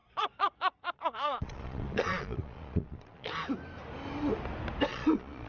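A man coughing hard, several harsh breathy coughs about a second and a half apart, after a quick run of short vocal sounds.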